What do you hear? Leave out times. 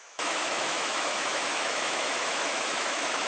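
Small mountain stream running over rocks.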